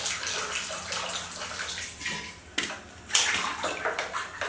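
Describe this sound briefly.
Hands splashing and swishing water in a plastic basin, in irregular strokes, over a low steady hum.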